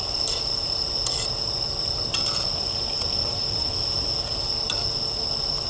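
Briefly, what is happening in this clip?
Crickets singing one steady, unbroken high trill, with a few scattered light clicks and taps.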